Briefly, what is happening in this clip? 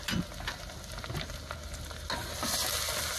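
Chicken frying in a pan, with sharp clinks of a stirring spoon against the pan.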